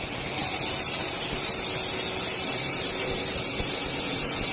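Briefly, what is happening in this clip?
Band sawmill blade cutting lengthwise through a teak log: a steady high whine over a rushing hiss.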